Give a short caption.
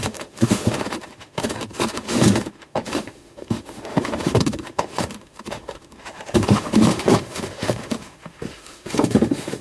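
Hands handling cardboard boxes and packaging on a table: irregular knocks and taps with bits of crinkling, broken by short quiet gaps.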